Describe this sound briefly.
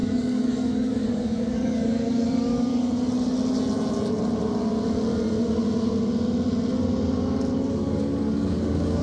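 Historic 1960s–70s endurance sports-prototype race cars passing at racing speed.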